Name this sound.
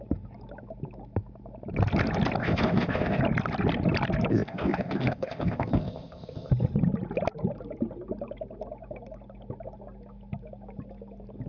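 scuba bubbles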